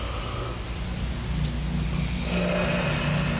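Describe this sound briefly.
A low steady hum.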